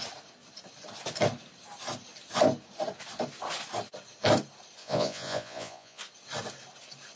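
Hand-stitching a leather costrel: thread is drawn through the stitch holes with scattered rubbing and light knocks against the wooden stitching clamp. The sharpest knocks come about two and a half and four and a half seconds in.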